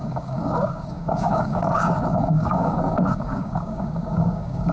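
Water rushing and splashing along the hulls of a Nacra 500 sailing catamaran under way, with wind buffeting the microphone. A couple of sharp knocks stand out, about one and a half and two and a half seconds in.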